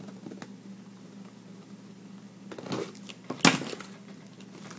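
Packaging being handled and pulled at while a parcel is being opened, with one sharp click or tap about three and a half seconds in, the loudest sound, and a faint steady hum underneath.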